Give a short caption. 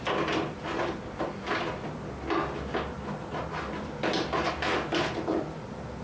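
Plastic jerry cans and a measuring cylinder being handled on a wooden desk: irregular knocks and clunks.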